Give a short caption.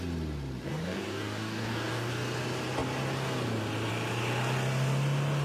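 Jeep Cherokee XJ engine revving up and down again and again as it works through deep mud ruts on a climb.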